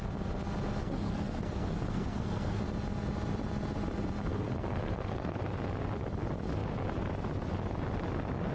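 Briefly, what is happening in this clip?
Multirotor drone's motors and propellers humming steadily, heard from the onboard camera, with wind rushing on the microphone.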